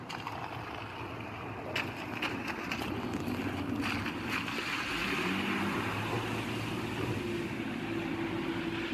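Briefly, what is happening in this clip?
A car driving through a flooded ford.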